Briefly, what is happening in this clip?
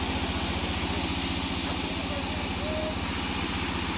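Vertical band saw at a sawmill running steadily with no load, its blade spinning free without cutting.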